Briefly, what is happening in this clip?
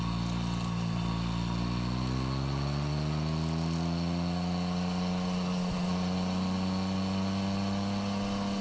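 Yamaha MT-09 Tracer's three-cylinder engine through an Akrapovic titanium racing exhaust, heard from the rider's seat while riding.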